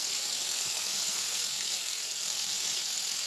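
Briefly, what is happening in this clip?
Bacon frying in hot fat in a skillet: a steady sizzle.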